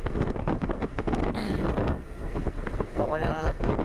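Wind rushing and buffeting over the microphone of a motorcycle on the move, with a short stretch of voice near the end.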